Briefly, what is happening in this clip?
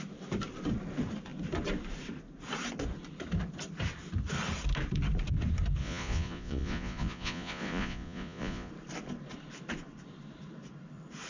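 Dog's nails clicking and pattering on wooden deck boards as it searches nose-down, with sniffing and shuffling footsteps.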